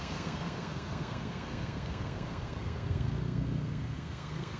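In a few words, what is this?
jet airliner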